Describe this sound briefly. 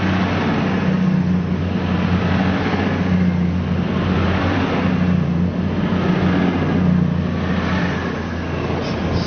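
Class 222 Meridian diesel multiple unit at a station platform.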